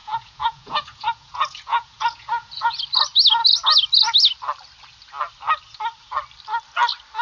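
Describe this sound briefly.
Geese honking.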